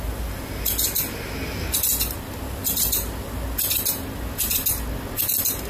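Grooming scissors snipping the fur around a Maltese's front paw: faint, quick clusters of crisp snips, roughly once a second.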